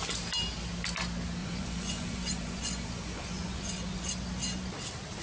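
Metal kitchen tongs and a steel cleaver clinking as they are set down and picked up on a wooden board. A few sharp clinks with a brief ring in the first second or so, then lighter ticks.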